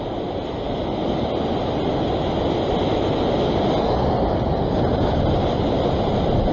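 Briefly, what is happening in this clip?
Ocean surf washing and breaking against a rock ledge: a steady rushing wash that swells and eases slowly, with wind buffeting the microphone.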